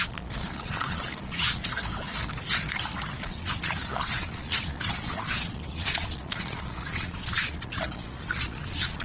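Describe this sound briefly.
Handling at an ice-fishing hole while a tip-up rig is set: water and slush sloshing, with many irregular sharp clicks and crackles over a low steady rumble.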